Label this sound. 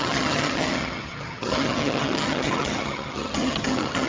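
footsteps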